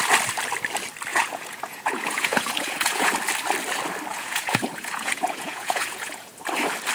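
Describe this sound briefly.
A dog pawing and digging at shallow muddy water with its front feet, making quick irregular splashes and slaps.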